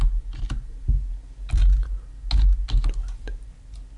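Computer keyboard keys tapped one at a time in an irregular, scattered run of about seven or eight keystrokes while numbers are typed in.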